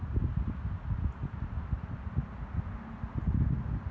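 Wind buffeting the microphone in uneven gusts, a low blustery noise that swells strongest near the end.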